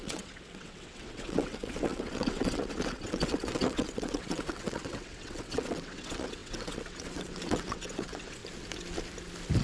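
Wind buffeting the microphone while riding a bicycle, a rough, crackly rush that turns much louder and denser about nine seconds in.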